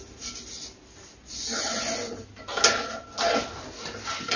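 Polishing fleece on a rod rubbing through a rifle barrel's bore: faint scraping strokes, with one longer hiss about one and a half seconds in. This is the bore being polished after rifling.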